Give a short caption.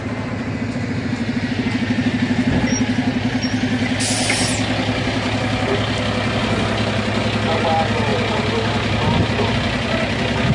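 Military light truck's engine running at low speed as it pulls a trailer.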